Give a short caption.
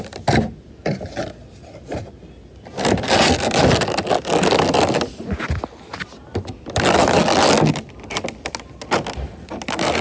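Clear plastic packaging insert crinkling and clicking as it is handled with a vinyl figure. The sound comes in irregular bursts of rustling with sharp clicks and knocks, and short pauses between them.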